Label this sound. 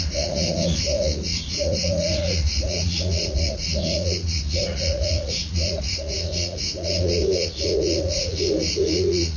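dove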